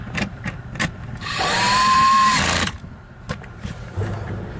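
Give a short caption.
Cordless drill-driver with a T25 Torx bit driving screws into a plastic interior trim panel. It runs in about four short bursts.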